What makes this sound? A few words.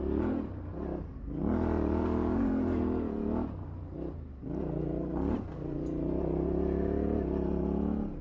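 motorcycle engine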